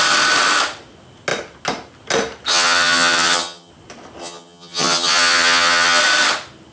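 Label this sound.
cordless drill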